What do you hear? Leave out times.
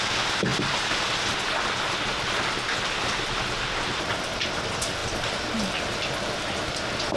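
Wood fire crackling under a clay pot, with light clicks and knocks as shallots are spooned from a wooden bowl into the hot water.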